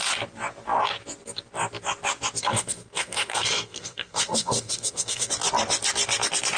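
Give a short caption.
Pencil lead scratching on paper in faint, quick short strokes, sketching fine hair lines.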